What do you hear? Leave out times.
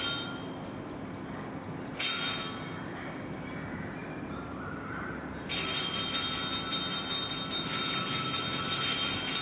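Altar bells rung at the elevation of the chalice during the consecration.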